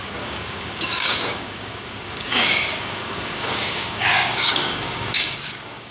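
Metal fork and spoon clinking and scraping against a ceramic bowl of noodles, a few sharp clinks, with noisy breaths in between from the burn of very spicy noodles.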